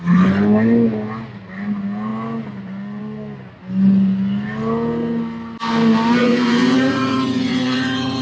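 Ski-Doo Summit two-stroke snowmobile engine revving in bursts as the sled ploughs through deep powder, its pitch rising and falling with the throttle. About five and a half seconds in, the sound changes suddenly and the engine holds a steadier, higher pitch.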